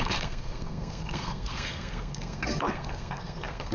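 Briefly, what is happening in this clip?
Large kitchen knife cutting up raw whole chickens on a wooden cutting board: irregular sharp chops and cracks as the blade goes through and strikes the board.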